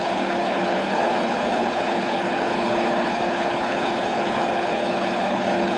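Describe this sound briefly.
Sawmill machinery running steadily without cutting, a constant hum with one clear steady tone.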